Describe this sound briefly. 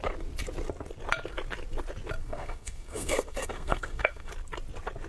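Close-miked eating: a wooden spoon scraping and stirring rice and curry in a glass bowl, with chewing and many small wet clicks between scoops.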